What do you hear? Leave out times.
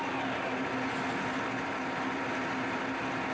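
Milling machine running with a steady mechanical hum.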